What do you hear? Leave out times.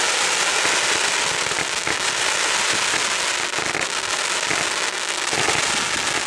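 Fireworks barrage firing without pause: rapid launches and sharp pops run together into a dense, steady crackle as many shots go up at once.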